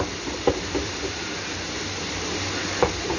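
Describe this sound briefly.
Distant aerial fireworks bursting: several sharp, irregularly spaced bangs over a steady low background noise.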